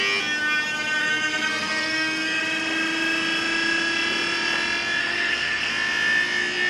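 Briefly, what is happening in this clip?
DIY laser galvanometer's mirror actuators buzzing as they are driven by a slowly rising audio tone sweep.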